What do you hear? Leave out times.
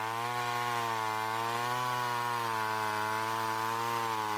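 Gasoline chainsaw revved a few times.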